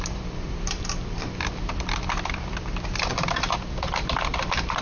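Typing on a computer keyboard: scattered key clicks beginning about half a second in, coming in quicker runs in the second half.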